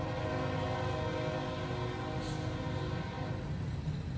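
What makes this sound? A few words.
freight train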